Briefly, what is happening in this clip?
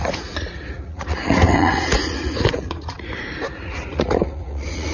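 Four-cylinder two-stroke engine of a 1989 Mercury 45 hp outboard being cranked over in several short bursts without firing: it has no spark.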